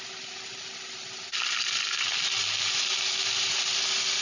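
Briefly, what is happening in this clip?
Breaded bay scallops deep-frying in a small pot of oil, sizzling steadily.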